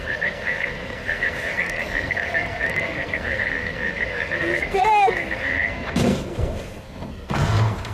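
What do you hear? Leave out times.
A chorus of frogs calling in a steady, fast trill over the hiss of falling rain, with a few louder sweeping calls.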